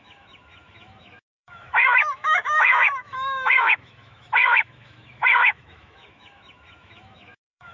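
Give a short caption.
Common quail calling, played as a repeating recorded lure call.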